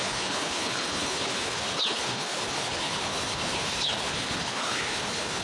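A small bird chirping, a short high note sliding downward about every two seconds, with two quick chirps together near the end, over a steady outdoor hiss.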